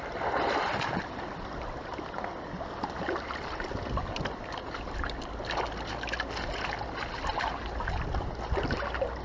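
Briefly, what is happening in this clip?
Fast-flowing river water running steadily, with scattered small splashes and clicks.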